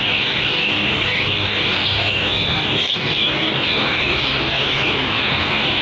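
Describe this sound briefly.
Many small birds chirping and singing as a steady outdoor chorus over a faint hiss.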